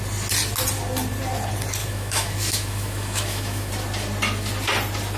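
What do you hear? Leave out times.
A metal spoon scraping and tapping against a steel mixer jar and a plastic bowl as ground flaxseed powder is spooned out: a scatter of light clicks.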